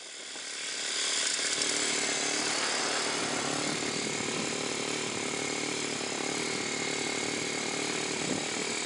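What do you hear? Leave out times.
Gas engine of a Woodland Mills HM122 bandsaw mill running.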